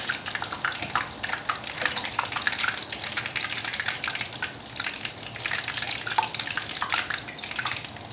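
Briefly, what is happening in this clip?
Pork meat patties shallow-frying in oil in a pan: a steady sizzle with constant spitting crackles.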